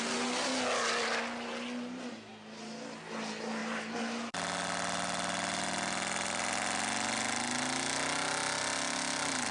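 Pickup truck burnouts: a truck engine held at high revs over the noise of spinning tyres, then, after a sudden cut, another pickup's engine climbing steadily in revs as its rear tyres spin and smoke, falling off again at the very end.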